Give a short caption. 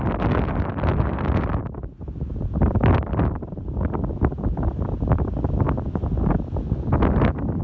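Strong, gusty wind buffeting the microphone, surging and easing in loud rushes.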